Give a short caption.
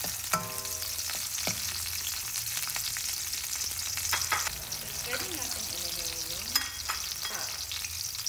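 Sliced onion and garlic sizzling in hot oil in a metal wok.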